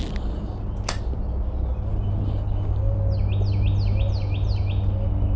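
A metal lighter's lid snaps shut with one sharp click after the pipe is relit. A couple of seconds later a bird calls a quick run of about six falling chirps.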